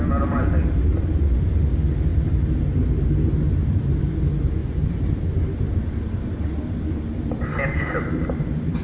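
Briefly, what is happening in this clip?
Soyuz-2.1a rocket engines during ascent: a deep, steady rumble that slowly fades as the rocket climbs away. Voices are briefly heard over it a few times.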